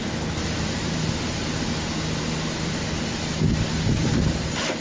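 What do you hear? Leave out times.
Hitachi NV83A2 coil framing nailer being reassembled: metal parts knocking and clicking, with a cordless drill/driver running in short bursts to drive in the housing bolts.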